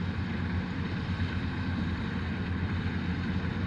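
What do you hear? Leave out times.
Kubota rice combine harvester's diesel engine running steadily while the machine cuts and threshes standing rice.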